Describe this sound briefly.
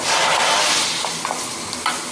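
Wooden spoon stirring thick, sticky sago pearls in a stainless steel pot: a wet churning.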